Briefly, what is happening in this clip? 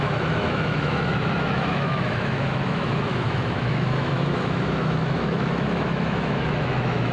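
Street traffic: motor vehicle engines running continuously, their pitch rising and falling as vehicles pass.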